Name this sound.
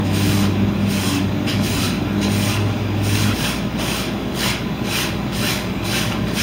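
paintbrush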